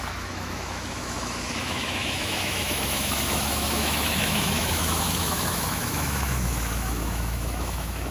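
A Ford pickup truck driving past on a slushy street: a low engine rumble with tyre hiss that swells to its loudest about six and a half seconds in, then eases off as it moves away.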